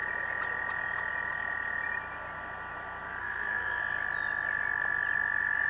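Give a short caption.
A chorus of frogs trilling: several long, steady, high trills overlapping.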